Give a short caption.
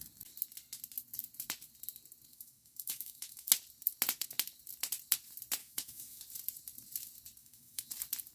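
Irregular rustling and crackling with many sharp clicks, like material being torn or crumpled.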